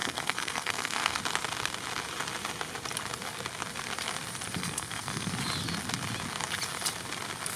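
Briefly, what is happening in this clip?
Steady rain falling in a dense, even patter.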